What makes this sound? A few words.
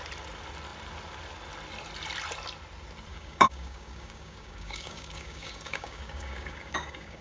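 sizzling pot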